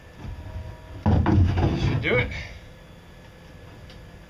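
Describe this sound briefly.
Cordless circular saw cutting through plywood.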